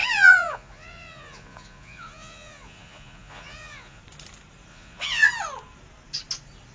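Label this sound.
kitten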